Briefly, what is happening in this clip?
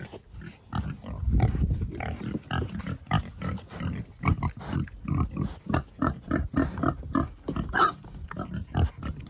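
Pigs grunting in a fast run of short, repeated grunts.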